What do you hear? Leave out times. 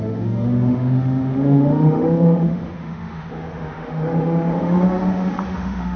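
High-performance car engines accelerating hard, revs climbing and falling through gearchanges over several separate drive-bys.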